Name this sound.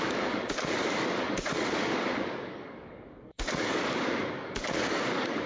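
pistol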